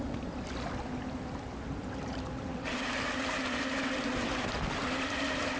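Steady outdoor ambience of wind and running water, an even hiss that turns brighter about three seconds in, with a low steady hum underneath.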